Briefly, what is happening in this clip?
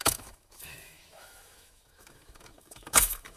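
Plastic dash trim panel around a 2006 Nissan Sentra's radio being pried off with a plastic panel tool.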